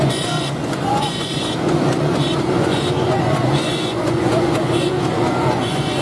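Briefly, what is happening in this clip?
Motorcycle and car engines running in a close convoy, with men shouting over them. A steady high-pitched horn sounds through long stretches.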